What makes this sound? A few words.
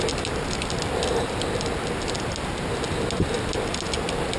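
underwater clicks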